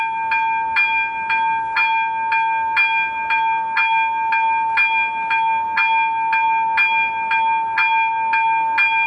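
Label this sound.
crossing bell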